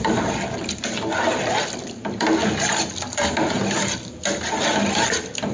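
A plastic spoon stirring water with melting coconut-soap cubes in an aluminium saucepan, scraping and knocking against the pan about once a second.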